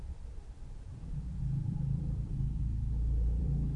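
A low rumble in the background, growing a little louder after the first second and then holding steady.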